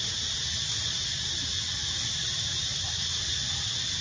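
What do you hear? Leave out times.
Steady, unbroken high-pitched insect chorus, like cicadas or crickets, over a low steady rumble.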